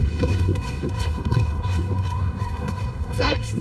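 Hooves of a thoroughbred horse trotting on sand arena footing: a run of soft, uneven thuds. A brief voice comes in near the end.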